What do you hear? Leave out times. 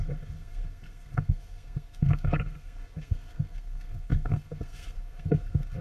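Irregular knocks, clicks and rustling from grass and handling on a low-held action camera as large dogs trot past close by.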